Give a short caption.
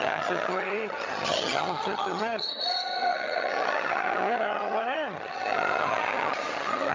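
A basketball being dribbled on a hardwood gym floor during a game, with players and spectators talking in the echoing hall.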